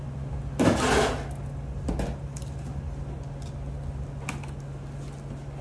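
A knife and metal clatter against a stainless-steel tray as a roasted whole carcass is carved: one loud scrape-and-clatter about half a second in, lasting about half a second, then a few lighter clicks and knocks. A steady low hum sits underneath.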